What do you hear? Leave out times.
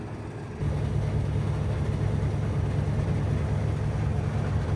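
Massey Ferguson combine harvester running with its threshing gear turning: a steady mechanical run of engine, belts and chains.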